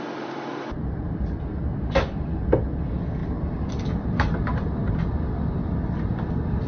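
Steady low room noise with a few sharp clicks and light knocks, the loudest about two and two and a half seconds in; the background changes abruptly from a hiss to a low rumble about half a second in.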